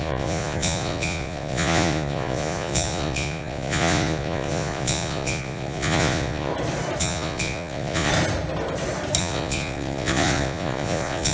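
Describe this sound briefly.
Automatic wire cutting, stripping and tin-soldering machine running through its cycle.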